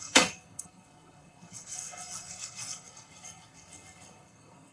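A sharp knock about half a second in, then crisp fried gram-flour strands (jhuri bhaja) rustling softly as they slide around a nonstick pan that is being shaken.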